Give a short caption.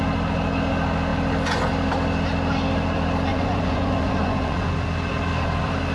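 Heavy diesel truck engine idling steadily, heard from under the dump trailer.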